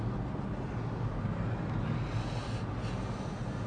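Steady low drone of road and engine noise inside a car's cabin while driving.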